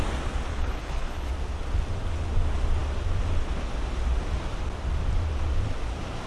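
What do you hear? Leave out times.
Ocean surf breaking against rocky shoreline, with several waves crashing in white rushes over a continuous wash of water. Heavy wind buffets the microphone with a low rumble throughout.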